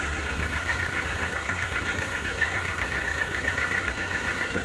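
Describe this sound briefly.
Homemade sawmill's engine running steadily at idle.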